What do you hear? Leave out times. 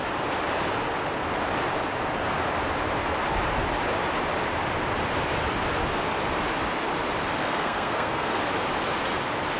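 Heavy rain falling in wind, a steady dense hiss.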